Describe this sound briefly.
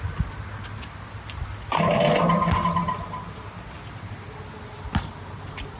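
Basketball play on an outdoor court.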